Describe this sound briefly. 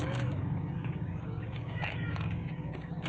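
Unpacking a first aid kit by hand: plastic wrapping, a foam packing sheet and a cardboard box being handled, giving a string of short crinkles, clicks and taps.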